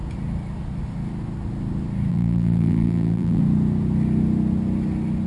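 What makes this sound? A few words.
motor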